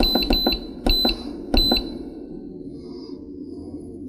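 Cosori 2-quart electric pressure cooker's control panel beeping as its buttons are pressed to set the cook time: a run of short, high beeps in the first two seconds, a pause, then one more beep near the end.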